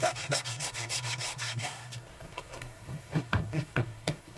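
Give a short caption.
Thin hand saw cutting across a block of wood in quick back-and-forth strokes, scoring a shallow kerf.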